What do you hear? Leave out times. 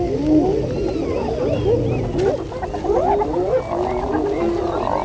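A pack of spotted hyenas calling together in a mob over a kill: many overlapping calls that glide up and down in pitch, with low growls underneath.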